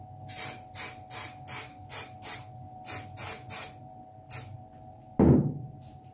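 Aerosol spray can giving about ten short hissing bursts, roughly three a second, coating a sea-moss model tree. About five seconds in, a single loud knock follows as the can is set down on the table.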